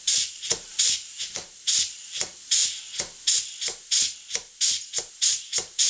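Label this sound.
steam hammer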